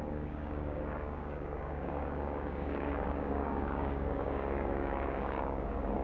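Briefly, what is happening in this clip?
Helicopter rotor and engine running steadily.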